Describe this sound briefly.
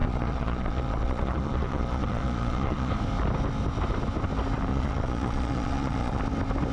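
A motor vehicle's engine running steadily while under way, with wind rushing over the microphone.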